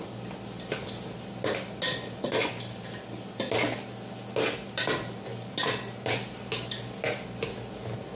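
Metal ladle stirring chicken pieces in an aluminium pot, clinking and scraping against the pot in quick, irregular strokes, over a faint sizzle of the chicken cooking in soy sauce and a steady low hum.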